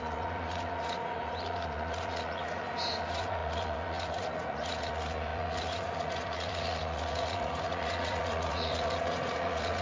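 Norfolk Southern freight train's diesel locomotives running steadily at a distance, with birds chirping now and then.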